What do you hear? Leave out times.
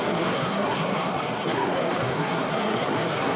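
PP tape extrusion line running under test, a loud, steady mechanical din. A faint steady whine rises out of it for much of the time.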